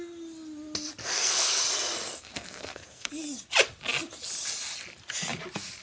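A long white 260 twisting balloon being blown up by mouth: two long rushes of breath, about a second and about four seconds in. A short falling hum of voice comes at the start.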